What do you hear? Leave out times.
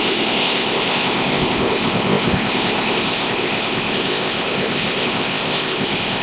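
Mi-17 military helicopter's twin turboshaft engines running on the ground with the rotors turning: a steady, loud jet-like turbine rush with a strong high hiss, unchanging throughout.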